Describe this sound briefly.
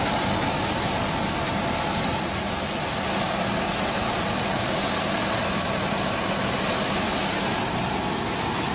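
Concrete mixer pump running: a steady machine drone with a few constant tones.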